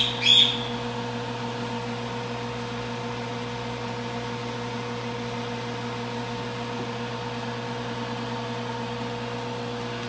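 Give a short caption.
Steady electrical hum of the aquarium's running pump, with a bird chirping over it.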